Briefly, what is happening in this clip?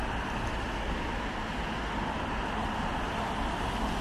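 Steady city road traffic: a continuous rumble of passing cars and other vehicles, with no single event standing out.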